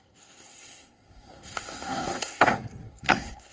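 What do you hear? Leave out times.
A trials bike bunny-hopping up onto a stack of wooden pallets.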